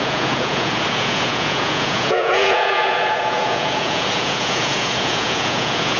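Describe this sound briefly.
Durango & Silverton narrow-gauge steam train running: steady noise of wheels and cars on the track.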